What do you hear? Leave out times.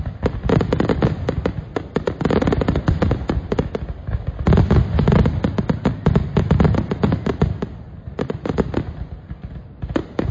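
Fireworks finale barrage: many aerial shells bursting in rapid, overlapping succession with booms and crackling.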